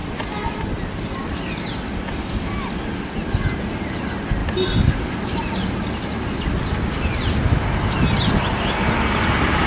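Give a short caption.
Road traffic passing.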